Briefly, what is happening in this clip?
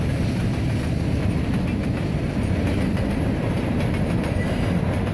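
Freight train passing close.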